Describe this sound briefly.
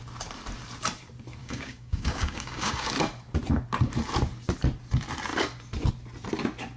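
Baseball card hobby box being opened and emptied by hand: a string of short rustles, crinkles and taps as the cardboard lid and flaps are handled and the wrapped card packs are lifted out and set down on a table.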